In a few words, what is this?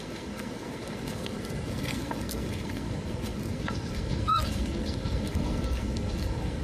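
animal call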